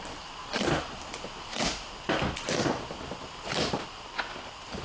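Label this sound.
slime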